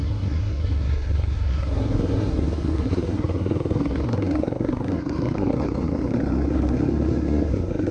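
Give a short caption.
Trail motorcycle engine heard from on board as the bike rides a rough dirt track, its pitch rising and falling repeatedly as the rider works the throttle and gears.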